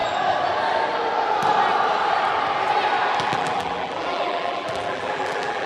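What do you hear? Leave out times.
An indoor football being kicked and bouncing on the wooden floor of a sports hall, with short sharp knocks scattered through, under voices calling out across the reverberant hall.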